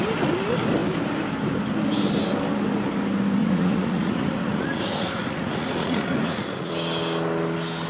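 A steady engine drone that shifts to a slightly different pitch about six and a half seconds in, with short high bird chirps repeating over it from about halfway.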